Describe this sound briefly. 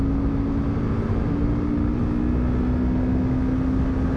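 Royal Enfield Himalayan 452's single-cylinder engine and exhaust running hard at highway speed, a steady drone that sags a little early on.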